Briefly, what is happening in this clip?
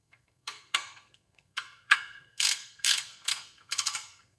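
Ratchet wrench clicking in short bursts of rapid clicks, again and again, as the small outer cylinder-head bolts are tightened down to 11 foot-pounds.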